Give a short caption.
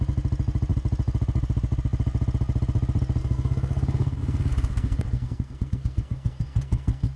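Royal Enfield motorcycle's single-cylinder engine running.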